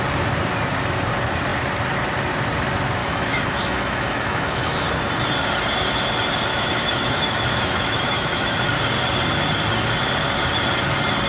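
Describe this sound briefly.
Metal lathe running with a low hum.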